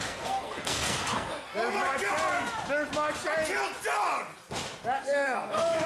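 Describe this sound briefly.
Wrestling crowd and wrestlers yelling and shouting in overlapping calls in a small hall.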